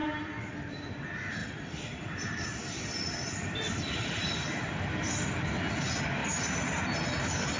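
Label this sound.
train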